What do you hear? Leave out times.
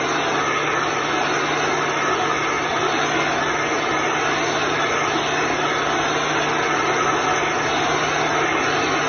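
Hand-held electric hot-air blower running steadily, a constant rush of air over a low motor hum, drying freshly applied chalk paste.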